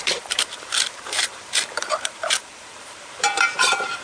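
Tableware being handled: light clicks and knocks of plates, utensils and bottles on a wooden table, with one sharper knock that rings briefly about three and a half seconds in.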